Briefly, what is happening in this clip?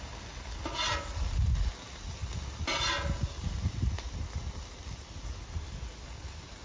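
Metal griddle spatulas scraping and clacking on the flat top's steel surface as chopped steak and vegetables are scooped into a bun, several separate strokes, over a faint steady sizzle of food cooking on the griddle.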